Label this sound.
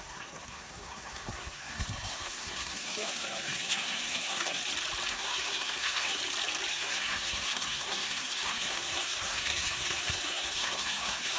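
storm drain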